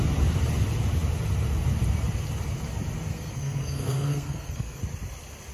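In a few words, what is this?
train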